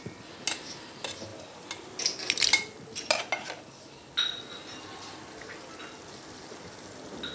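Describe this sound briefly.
A spoon stirring mutton soup with potato and tomato in an aluminium pressure cooker pot, knocking and scraping against the pot's sides, with the soup boiling underneath.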